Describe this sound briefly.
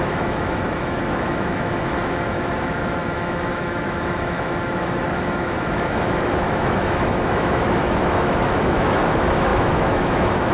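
Radio-controlled model plane in flight, heard from its onboard camera: a steady motor-and-propeller drone over wind rush.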